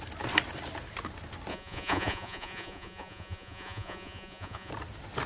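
Hands tying a plastic string through a corrugated plastic board: scattered light rustles and clicks as the string is knotted and pulled tight, over a low steady hum.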